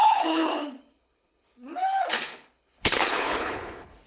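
A person's voice calling out twice, without words, followed about three seconds in by a sudden loud bang that dies away over about a second.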